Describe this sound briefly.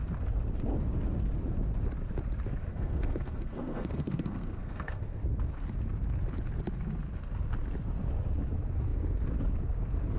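Heavy wind rumble on the microphone of a camera moving fast along a dirt singletrack, with scattered clicks and rattles on top.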